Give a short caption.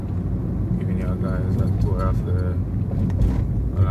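Steady low rumble of a car's engine and tyres heard from inside the cabin while driving slowly along the road, with faint voices now and then.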